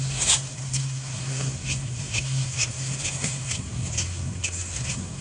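A stripping knife rasping through a Norfolk Terrier's wiry coat, pulling out the old ripe hair in short scratchy strokes, about three a second and irregular. A steady low hum runs underneath.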